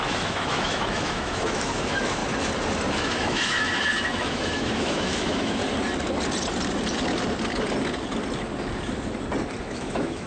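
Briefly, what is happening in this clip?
Niles Canyon Railway excursion train passing close by, its steel wheels rolling and rattling on the rails.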